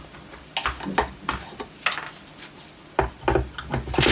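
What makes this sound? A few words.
drill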